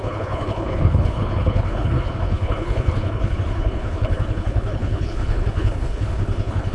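Motorbike engine running at low speed as it is ridden over a rough, rocky dirt road.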